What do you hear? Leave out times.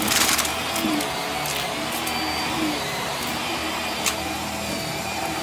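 HART vacuum cleaner running steadily as its powerhead is pushed over carpet.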